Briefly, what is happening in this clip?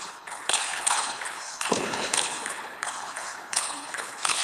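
Table tennis rally.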